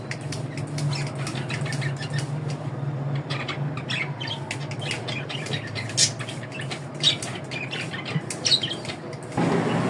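A hand-held trigger spray bottle misting plant leaves in quick, repeated squirts, each a short hiss, over a low steady hum. About nine and a half seconds in, a steadier rushing noise comes in.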